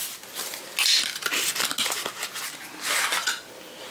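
A sealed cardboard playing-card tuck box being opened by hand: a sharp paper rip about a second in, then a click and softer rustling of card and paper as the deck comes out.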